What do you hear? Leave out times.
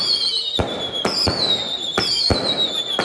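Daytime fireworks battery firing in quick succession.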